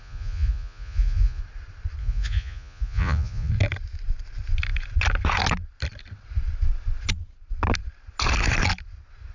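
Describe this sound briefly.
Kayak hull sliding and scraping over snow in jerks.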